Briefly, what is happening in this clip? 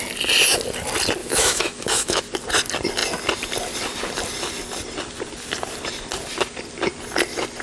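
Chewing a bite of a naked chicken chalupa, its breaded, fried chicken-breast shell crunching with crisp crackles.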